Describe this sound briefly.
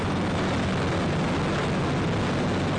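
CH-53 heavy-lift helicopter running loud and steady, its turbine and rotor noise filling the sound.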